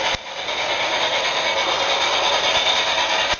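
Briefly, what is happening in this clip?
Garden-scale model train running along its track: a steady whirr and rattle of the electric locomotive's motor, gears and wheels on the rails.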